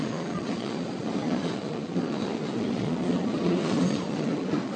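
R32 subway car in motion, heard from inside the car: a steady rumble and clatter of wheels on rail, with a few faint clicks.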